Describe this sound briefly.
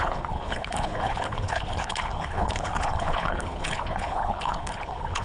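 Hydromassage whirlpool water bubbling and splashing right against the microphone.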